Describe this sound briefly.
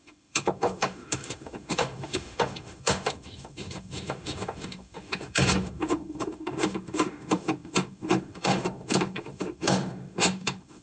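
A screwdriver turning out the Phillips screws of a top-load washer's shifter switch: irregular small clicks and metallic rattles.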